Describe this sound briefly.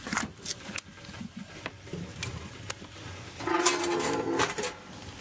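Kitchen handling sounds at a wood stove: metal pots, bowls and utensils clinking and knocking, with rustling of a plastic bag, as fish is prepared and put into a pot of water.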